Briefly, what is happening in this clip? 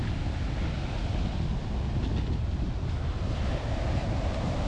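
Wind buffeting the microphone over the steady wash of surf running up the beach.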